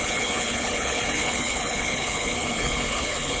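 Forced-air furnace burners on a pyrolysis reactor running steadily: electric blower fans whirring, with a faint steady whine over an even rush of air and combustion noise.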